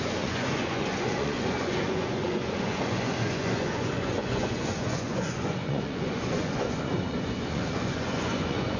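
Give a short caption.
Double-stack intermodal container well cars of a freight train rolling past close by: a steady, loud rumble and clatter of steel wheels on the rails, with a faint high wheel squeal here and there.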